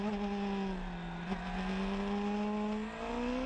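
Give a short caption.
Suzuki GSX-R 750's inline-four engine heard from onboard at racing speed.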